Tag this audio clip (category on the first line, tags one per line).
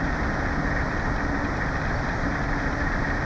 Soundscapes > Nature
data-to-sound
nature
raspberry-pi
soundscape
alice-holt-forest
modified-soundscape
Dendrophone
weather-data
sound-installation
phenological-recording
field-recording
natural-soundscape
artistic-intervention